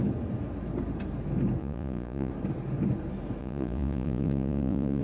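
Low, steady rumble of a car's engine and running gear heard inside the cabin, with a few faint ticks.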